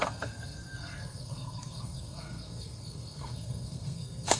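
Small birds chirping over and over in short, falling high notes, against a steady high-pitched whine. Two sharp clicks stand out, one just after the start and a louder one near the end.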